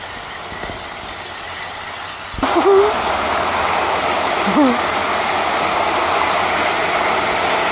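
A curtain of water pouring from a rock wall into a pool, a steady splashing rush that starts abruptly about two and a half seconds in, after a quieter, muffled opening. Two short vocal cries stand out over the rush soon after it begins.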